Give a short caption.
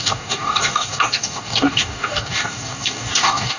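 Piglets eating dry feed off a concrete floor: a faint, irregular run of small crunching clicks from their chewing and snouts.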